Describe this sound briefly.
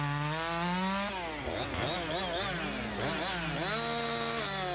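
Gasoline chainsaw cutting into a log, its engine pitch sagging under load in the cut and rising sharply each time it frees up, over and over.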